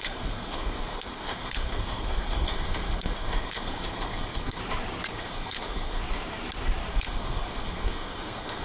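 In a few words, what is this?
ticking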